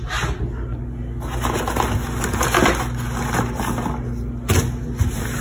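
Irregular rustling, clicks and knocks of household things and the phone being handled and moved about, over a faint steady hum.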